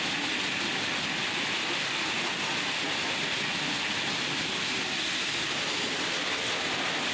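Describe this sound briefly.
High-pressure washer jet spraying water onto a car's bodywork, a steady hiss of spray and splashing.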